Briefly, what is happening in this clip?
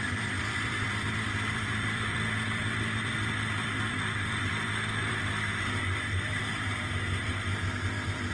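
Ski-Doo snowmobile engine running at low speed.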